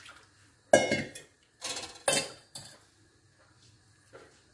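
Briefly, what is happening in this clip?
A few separate clinks and knocks of kitchenware against a steel mixing bowl.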